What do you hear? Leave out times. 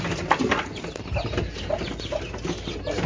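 Chickens clucking now and then, among scattered knocks and rustling.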